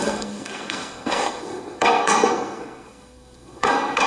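A wooden batten knocking down on a steel screed rail bedded in loose dry levelling fill, to drive the rail lower to the laser height. There are a few sharp knocks: a light one just past a second in, then strong ones about two seconds in and near the end.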